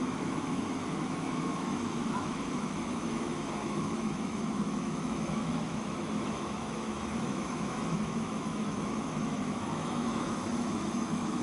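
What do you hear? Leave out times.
Steady roar of a commercial gas wok range running, its burners and blower going without a break.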